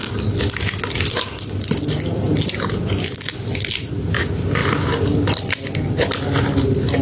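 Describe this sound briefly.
Soaked bar soap being squeezed and rubbed between lathered hands: wet foam squishing with irregular crackles and crunches, over a steady low hum.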